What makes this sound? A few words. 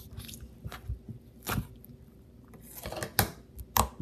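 slime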